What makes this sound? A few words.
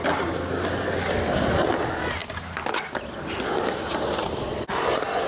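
skateboard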